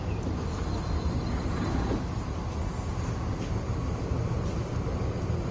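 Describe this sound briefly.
Outdoor parking-lot ambience.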